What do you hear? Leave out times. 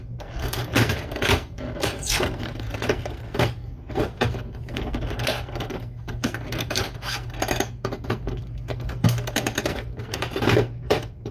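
Plastic clicks, knocks and snaps from a Canon Pixma MG6820 printer's housing as its clips are pried with a screwdriver and the front panel is worked loose by hand. The clicks come irregularly and densely throughout.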